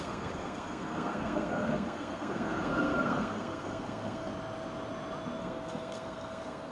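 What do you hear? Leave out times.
Articulated electric tram running past on curving track, its wheels squealing on the rails in thin high tones.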